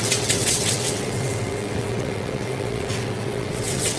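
A hand-held spice shaker of coarse dry rub being shaken over meat, the granules rattling in quick repeated shakes for about the first second, pausing, then shaking again near the end.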